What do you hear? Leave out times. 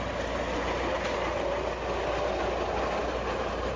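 Plastic crates loaded with glass beer bottles scraping and rattling down a steep paved slope with a man riding on them.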